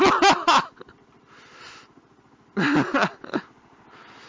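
A man's startled wordless exclamations, short sliding-pitch vocal sounds at the start and again about three seconds in, as the motorcycle slides on the slippery road. Under them the motorcycle engine runs low and steady.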